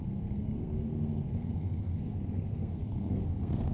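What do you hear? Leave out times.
Several motorcycle engines running close by: a steady low rumble of idling engines.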